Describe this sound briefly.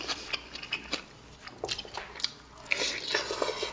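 Close-up eating sounds: wooden chopsticks clicking and scraping against a stainless steel pan, with a mouthful of saucy hamburger steak sucked in and chewed.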